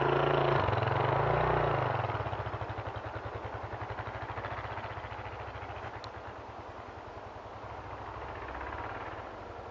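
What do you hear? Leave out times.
Kawasaki KLR650 single-cylinder four-stroke engine revving up and down as the bike is ridden through about a foot of snow.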